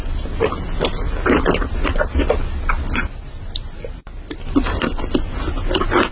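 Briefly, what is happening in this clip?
Close-miked chewing and biting of strawberry cake by a dog: irregular clusters of wet, smacking bites.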